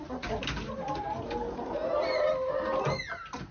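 Roosting hens clucking, with a drawn-out low call under several short high calls, most of them about two to three seconds in.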